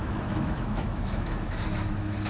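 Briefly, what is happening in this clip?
Komatsu PC220LC track excavator's diesel engine running under load, its note rising and falling as it works.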